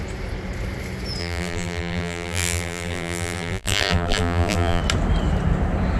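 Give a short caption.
Outdoor ambience.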